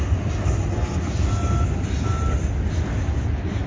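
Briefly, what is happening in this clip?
Freight train of covered hopper and tank cars rolling past close by: a steady low rumble of steel wheels on rail.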